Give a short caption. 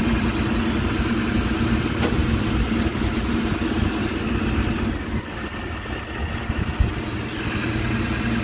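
Engines of utility bucket trucks running steadily at idle while the crew works from the aerial booms, a loud, constant mechanical hum.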